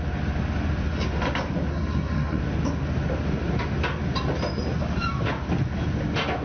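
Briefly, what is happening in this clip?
Komatsu PC130F crawler excavator's diesel engine running under load while its steel track chains clatter and clank over the trailer deck and ramps.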